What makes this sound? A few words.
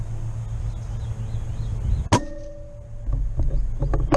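air rifle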